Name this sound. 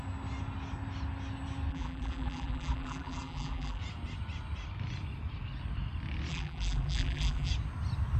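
wind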